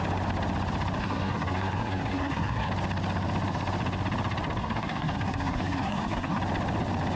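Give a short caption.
Sikorsky S-58T helicopter hovering close overhead: a loud, steady beat of its main rotor over the running turbine engine.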